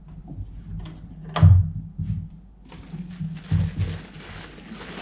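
A single knock about one and a half seconds in, then the crinkling of a plastic bag as a mains power cord packed in it is picked up and handled.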